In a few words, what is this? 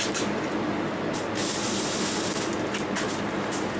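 wood fire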